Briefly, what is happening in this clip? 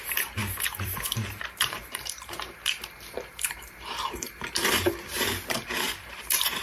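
Close-up chewing and crunching of Reese's Puffs cereal in milk, a dense run of crisp crunches all through. A few brief low hums from the eater break in.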